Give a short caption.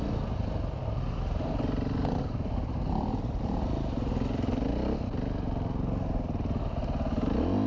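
Enduro motorcycle engines running at low speed, the nearest a single-cylinder four-stroke Husqvarna FE 501, with repeated throttle blips that rise and fall in pitch.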